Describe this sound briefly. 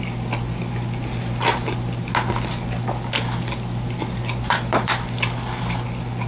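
A person chewing food, with a few sharp clicks and scrapes of a metal fork in a foil takeout tray, the loudest a quick run of three late on. A steady low hum runs underneath.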